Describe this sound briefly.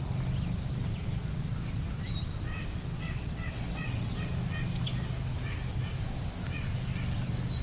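Summer evening insect chorus: a steady, unbroken high-pitched drone with scattered short chirps, over a low steady hum.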